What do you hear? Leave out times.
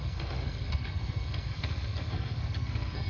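A steady low rumble with light, scattered clinks of a wire skimmer against a large aluminium pot of frying oil as fried balls are stirred.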